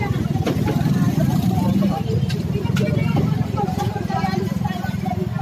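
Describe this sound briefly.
Knocks and clatter from a wooden vendor stall's frame and shelving being pulled apart by hand.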